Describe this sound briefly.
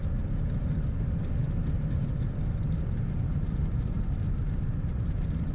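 Steady noise of a vehicle driving at highway speed, heard from inside.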